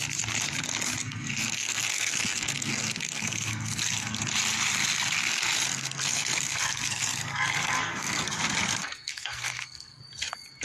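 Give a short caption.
Plastic courier mailer pouch crinkling as it is handled and opened by hand.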